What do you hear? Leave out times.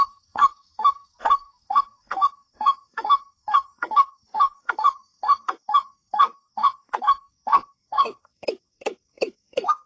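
Watercock and white-breasted waterhen calls played as a bird-lure recording.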